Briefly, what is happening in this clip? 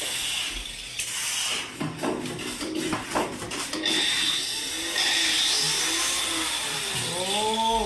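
Handheld electric angle grinder running with a steady high whine.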